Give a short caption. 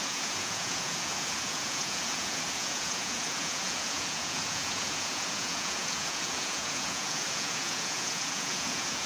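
Shallow stream running over rocks and pebbles: a steady rush of water.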